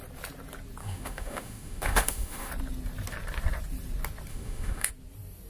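Hard plastic toys handled by hand: a toy excavator and toy truck knocking and scraping against a cardboard trailer and gravel, in scattered clicks and taps, the loudest about two and three and a half seconds in.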